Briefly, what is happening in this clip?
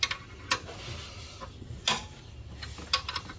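Scattered light clicks and clinks of metal hand tools and fasteners on engine parts.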